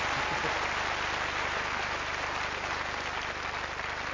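Studio audience applauding, easing off slightly toward the end.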